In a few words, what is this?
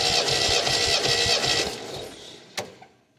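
engine cranking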